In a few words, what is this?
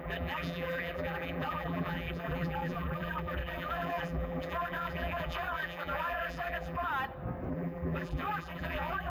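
motorcycle engine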